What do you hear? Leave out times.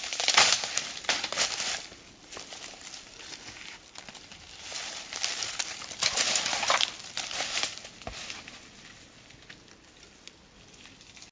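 Crinkling and rustling from something being handled, in bursts.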